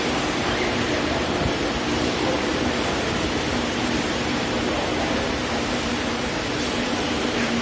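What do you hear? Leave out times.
Tensile testing machine running a fabric pull test, its crosshead drive motor giving a steady hum of a few low tones over an even hiss.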